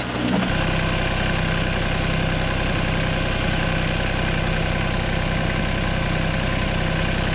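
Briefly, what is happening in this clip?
1999 John Deere 35ZTS mini excavator's diesel engine running steadily, with its cooling fan turning. The fan is now properly driven by a new crankshaft pulley, and the engine stays barely warm.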